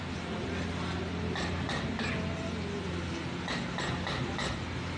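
Metal ladle clinking and scraping against a large flat griddle as pav bhaji gravy is stirred, sharp clinks coming in two quick clusters with one more near the end, over a steady low hum.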